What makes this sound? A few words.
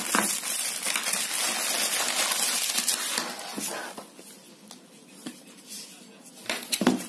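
plastic packaging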